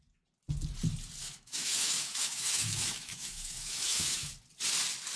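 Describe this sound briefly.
Clear plastic bag crinkling and rustling as a full-size football helmet is pulled out of it, in several bouts.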